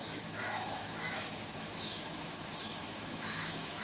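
Birds calling in the background, short calls repeated every half second or so, over a steady low hum and hiss.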